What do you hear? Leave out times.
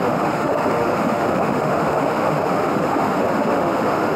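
A small, shallow mountain stream running over limestone rocks and stones: a steady rushing and burbling of water.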